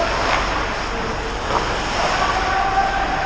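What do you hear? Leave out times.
Ice hockey play: a handful of sharp cracks of sticks and puck striking.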